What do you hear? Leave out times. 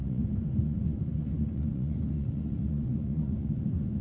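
Steady low rumble inside the cabin of a Boeing 747-8 on its descent, engine and airflow noise heard from a window seat beside the wing and its GEnx engine.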